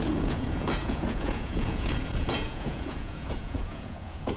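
Old ČSD passenger coaches of a steam-hauled train rolling past close by: a steady rumble with irregular sharp wheel clacks. The sound fades over the second half as the last coach passes and the train moves away.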